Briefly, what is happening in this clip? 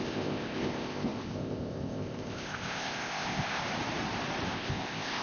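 Small sea waves breaking and washing up a sandy shore at the water's edge.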